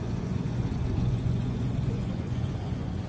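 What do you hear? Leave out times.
Steady street noise: a low, even traffic rumble with faint voices in the background.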